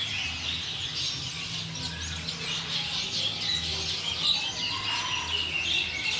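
Many caged songbirds chirping and twittering at once, a dense chorus of overlapping short high calls, over a low rumble that swells and fades.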